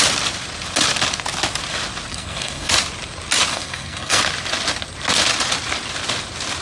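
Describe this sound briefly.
A series of sharp cracking strikes, about a dozen at uneven intervals, some in quick succession, each with a short crunching tail.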